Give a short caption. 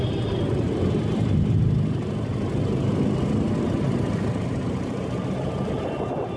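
Ural UH 750 motorcycle's flat-twin engine running under way, its pitch rising and falling several times as the bike speeds up and slows, over road and wind noise.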